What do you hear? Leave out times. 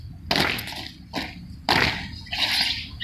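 A drill squad's boots stamping on pavement in unison, five sharp stamps at uneven intervals, one weaker than the others, with shorter higher-pitched calls in between.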